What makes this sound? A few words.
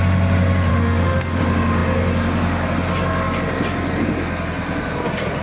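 tractor engine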